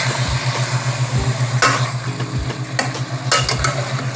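Metal spatula stirring raw chicken pieces in a pot, the chicken sizzling in butter with sautéed onion and garlic, with a few sharp clinks of the utensil against the pot about one and a half seconds in and again past the middle. A steady low hum runs underneath.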